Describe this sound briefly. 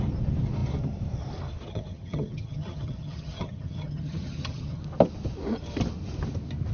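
Rubbing and scuffing with several sharp knocks and clatters, as a metal ladder is handled and shifted against a wooden boat's hull.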